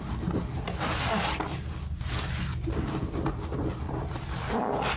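Sponge scrubbing through thick cleanser suds on a hard surface: wet rubbing strokes, irregular, the strongest about a second in and near the end.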